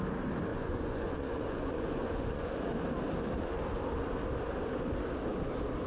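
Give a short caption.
Riding noise on a Xiaomi Mi 1S electric scooter: steady wind rush on the microphone over road and tyre rumble, with traffic around.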